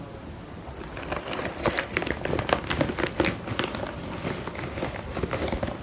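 Packaging being handled, giving a run of faint crackly crinkles that starts about half a second in and stops shortly before the end.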